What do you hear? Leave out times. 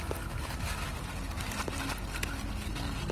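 Dry leaf litter rustling and crackling in irregular short clicks as hands work on the forest floor, over a low steady rumble, with faint short animal calls in the background.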